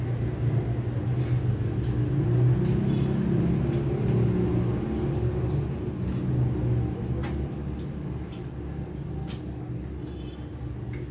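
People eating chicken feet by hand, with scattered small clicks and smacks of chewing and sucking. Under them runs a low hum that swells about two and a half seconds in and then eases off, and it is the loudest thing heard.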